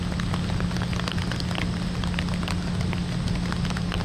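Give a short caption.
Rain pattering, with a steady hiss and many scattered drips and ticks throughout. A steady low hum runs underneath.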